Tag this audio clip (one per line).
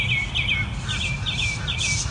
bird
birds
birds-chirping
birdsong
chirping
field-recording
mocking-bird
mocking-birds
mockingbirds
nature
nature-background
spring